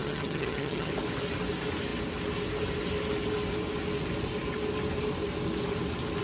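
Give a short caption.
Pieces of lobster claw deep-frying in a wok of oil at a full, rolling boil, the oil bubbling and sizzling steadily over a high gas wok burner; a quick par-fry at high heat.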